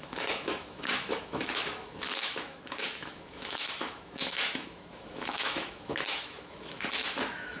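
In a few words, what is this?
slime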